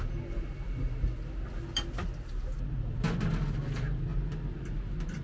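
A few sharp clinks of crockery and metal, from dishes being handled at a steel sink and a bowl set on a large aluminium pot lid, over a steady low rumble of street traffic.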